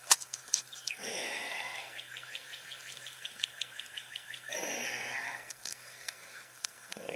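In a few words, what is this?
bird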